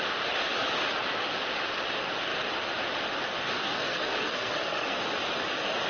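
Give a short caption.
Steady, even hiss of outdoor background noise.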